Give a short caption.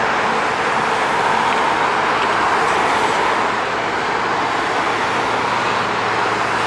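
Boeing 747's four jet engines heard as a steady, even rush of jet noise as the freighter comes in on final approach and lands.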